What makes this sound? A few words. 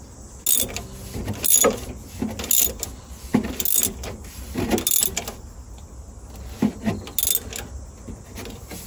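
ratchet wrench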